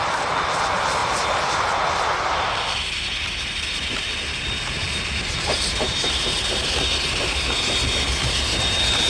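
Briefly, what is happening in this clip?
Ja-class steam locomotive hauling a heritage excursion train past at a distance, its sound swelling as it nears.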